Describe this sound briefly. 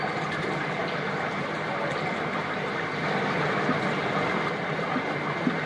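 Steady rushing, trickling noise like running water, even throughout, with a faint steady high tone over it.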